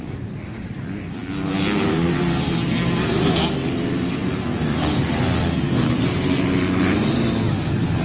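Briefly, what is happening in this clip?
Motocross dirt bikes racing on a track, engines revving hard and dropping off again and again as the riders work the throttle over the jumps and past the spectators.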